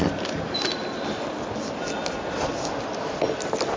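Thin wooden kumiko strips being shifted and squared up by hand on a wooden jig, giving faint light wooden clicks and rustling, with one sharper click about three and a half seconds in.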